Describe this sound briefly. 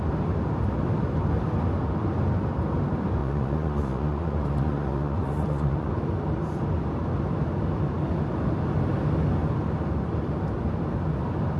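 Steady road and tyre noise with a low engine hum from a car cruising at highway speed, heard from inside the cabin.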